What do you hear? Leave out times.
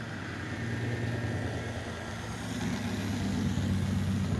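HO-scale model train running on the layout.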